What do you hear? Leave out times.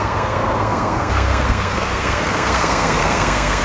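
Steady city street traffic: car engines running and tyres rolling on the road as cars drive past close by.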